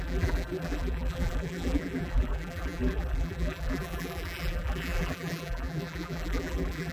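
Freight train rolling past, a steady rumble of wheels and cars on the rails.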